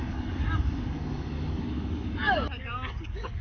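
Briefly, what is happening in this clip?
Softball bat cracking against balls a few times as grounders are hit, over a steady low rumble of wind on the microphone.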